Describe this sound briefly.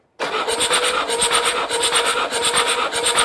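Mercedes five-cylinder turbo diesel engine cranking over on its starter motor for a compression test on cylinder five, without starting.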